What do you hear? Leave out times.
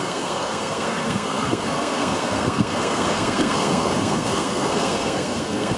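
Sea waves breaking as shorebreak on the beach and rocks and washing in as foam, a continuous surf noise that swells and eases, with wind buffeting the microphone.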